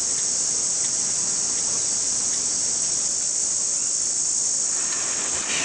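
Steady, high-pitched insect chorus droning without a break.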